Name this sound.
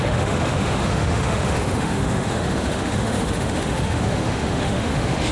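ambient noise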